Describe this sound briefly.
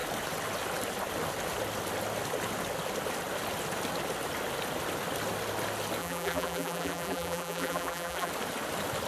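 Water pouring steadily from a lake's outlet pipe and splashing onto the water below, an even, unbroken splashing noise.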